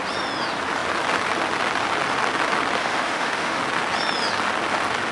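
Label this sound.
rain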